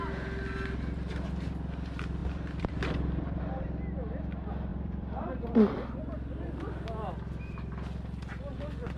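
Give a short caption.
People talking in the background over a steady low hum.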